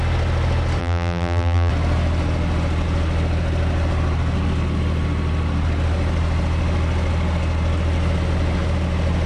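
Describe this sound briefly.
UTB 445 tractor's diesel engine running steadily at a constant speed with a deep hum, heard from inside the cab.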